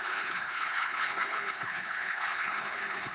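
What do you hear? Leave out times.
Handheld electric circular saw ripping a wooden plank lengthwise. The motor runs loudly and steadily under the hiss of the blade in the wood.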